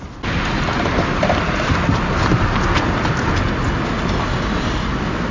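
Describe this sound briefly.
City street ambience recorded while walking on pavement.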